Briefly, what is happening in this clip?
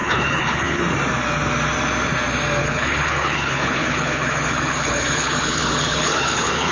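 Diesel engine of a Daewoo wheeled excavator running steadily under load, with a high whine that slowly rises and falls as the boom and bucket work.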